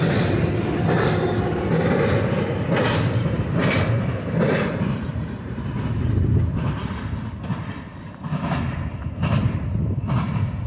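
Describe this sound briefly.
Intermodal freight train of trailer-carrying flatcars rolling past.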